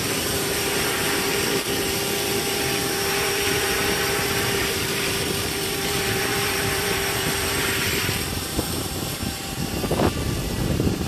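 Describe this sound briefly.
Radio-controlled scale helicopter flying overhead: a steady whine of the motor and rotor whir, swelling, fading and shifting in tone as it moves about the sky.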